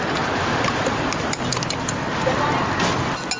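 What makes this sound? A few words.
frying griddle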